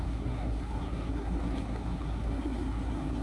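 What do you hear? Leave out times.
Heavy construction machinery running steadily, a deep diesel rumble whose engine note shifts now and then, with one sharp clack late on.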